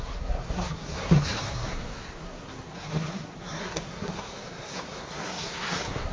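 Canvas tarp rustling and scraping in irregular soft touches as it is pulled by hand over a truck load of broken aerated-concrete blocks, with wind on the microphone.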